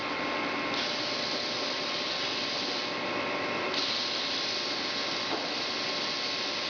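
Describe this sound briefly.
Machinery on a grinding-ball production line running with a steady loud roar and hum.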